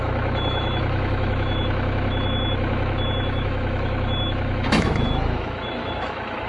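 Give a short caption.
Farm tractor engine running steadily.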